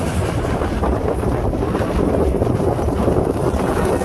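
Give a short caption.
Expedition Everest roller coaster train running at speed along its track, a steady low rumble, with heavy wind noise on the microphone.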